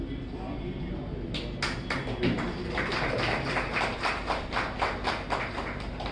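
Small audience clapping, starting about one and a half seconds in, with about four claps a second over low murmuring voices.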